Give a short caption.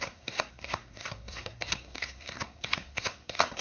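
A deck of tarot cards being shuffled by hand.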